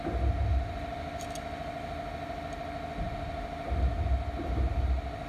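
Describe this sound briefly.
Steady background hum with a constant whine.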